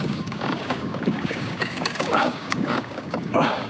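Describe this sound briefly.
Water slapping and splashing against a fishing kayak's hull as it moves across open sea, with wind buffeting the microphone.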